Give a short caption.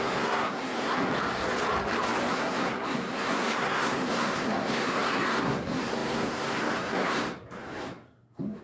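Hand trowel scraping and smoothing a sandy mortar floor bed. It comes in long stretches of steady rubbing with a few short pauses.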